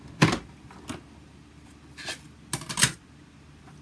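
Hand-cranked die-cutting and embossing machine running a plate stack with a 3D embossing folder through its rollers, with a few sharp clunks and knocks: a loud one about half a second in and a cluster near the end as the plates come out the far side and are handled.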